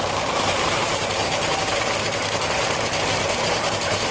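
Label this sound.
dragster engine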